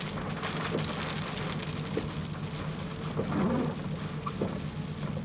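Wind-driven rain with big drops striking a truck's roof and windshield: a steady wash of rain with many separate drop impacts, over a low steady hum.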